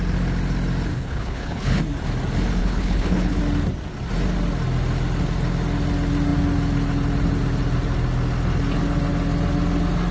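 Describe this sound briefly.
Forklift engine running steadily under load as it lifts a car on its forks, its note shifting a few times.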